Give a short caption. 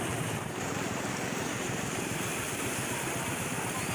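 Fast, swollen floodwater rushing and churning close by.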